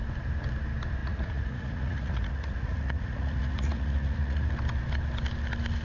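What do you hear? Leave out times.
Semi truck driving at about 30 mph on a wet road, heard from inside the cab: a steady diesel engine drone with tyre hiss, and scattered light ticks of rain on the cab.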